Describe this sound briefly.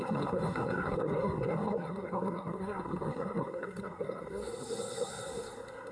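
Scuba diver breathing through a regulator, recorded underwater: short hissing inhales alternate with long exhales of rumbling, bubbling air, over several breaths.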